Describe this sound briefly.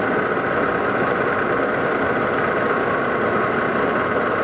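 Metal lathe running steadily with a whine of several steady tones, as a boring bar takes a light spring pass through the bore of a metal disc.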